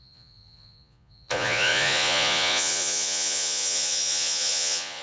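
DeWalt DWS779 12-inch sliding miter saw with a 60-tooth blade. The motor starts suddenly about a second in, with a rising whine as it spins up. About a second later the blade bites into a 2x4 and cuts through it for about two seconds, then near the end the trigger is released and the motor winds down.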